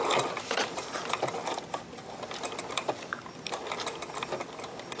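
Sewing machine stitching briefly, with a sharp click under a second in, then scattered light clicks and ticks from the machine as the threads and cording foot are handled.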